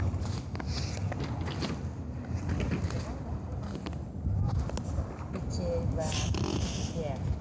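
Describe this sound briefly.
Indistinct voices over a steady low outdoor rumble, with a few sharp clicks.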